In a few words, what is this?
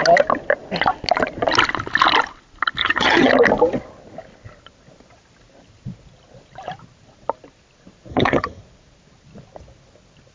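water splashing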